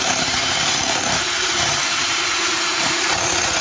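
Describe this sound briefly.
Electric mixer motor running steadily while beating sponge-cake batter in a bowl.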